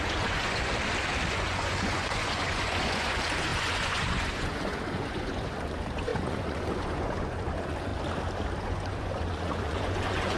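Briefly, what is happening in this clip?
Small harbour waves lapping and washing over a sandstone rock shelf, with wind buffeting the microphone as a steady low rumble.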